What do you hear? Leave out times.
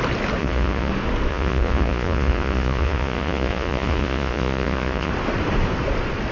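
Wind blowing across the microphone, a steady rushing noise with irregular low buffeting.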